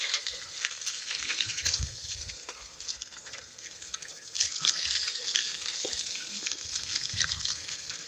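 Bicycle rolling along a dirt road: a steady crackling hiss of the tyres on grit, with scattered small clicks and rattles.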